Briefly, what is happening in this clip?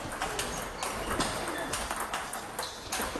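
Table tennis balls clicking off bats and tables from several matches at once in a large hall, an irregular patter of light taps.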